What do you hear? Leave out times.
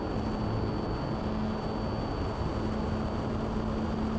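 RC model airplane's motor and propeller running steadily at cruise, heard from a camera on the plane itself: a steady drone with a thin high whine over the rush of air.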